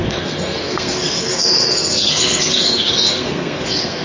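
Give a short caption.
Small birds chirping and calling over a steady low outdoor hiss.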